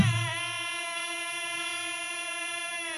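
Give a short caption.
A last deep hand-drum stroke.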